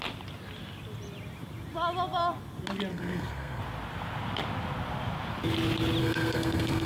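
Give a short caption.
Live field sound of softball outfield practice: scattered sharp knocks.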